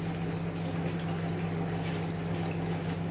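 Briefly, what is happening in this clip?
Tomato and pepper sauce simmering in a pot, bubbling and sputtering faintly over a steady low hum.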